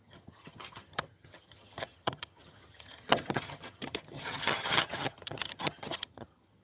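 Crackling, rustling noise close to the microphone, in irregular bursts with sharp clicks. It is loudest in the middle and stops abruptly about six and a half seconds in, like handling noise from the recording device being gripped or moved.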